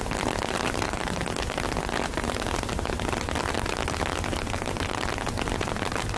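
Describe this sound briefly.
Rain falling steadily on an umbrella, with dense drops ticking close to the microphone.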